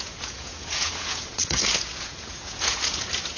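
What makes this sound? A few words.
footsteps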